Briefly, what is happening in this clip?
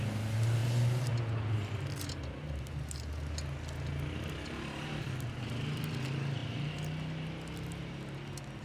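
Boiled eggshells cracking and being picked off by hand, making small scattered clicks, over a loud, steady low hum.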